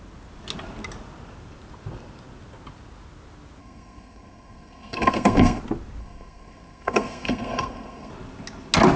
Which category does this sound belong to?
Sound effects > Human sounds and actions